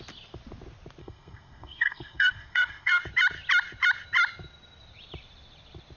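Wild turkey gobbler gobbling once, a rapid rattling run of about eight notes lasting a couple of seconds, starting about one and a half seconds in.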